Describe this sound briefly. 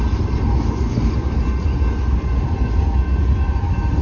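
Freight cars of a manifest train rolling past at close range: a steady, heavy rumble of steel wheels on the rails.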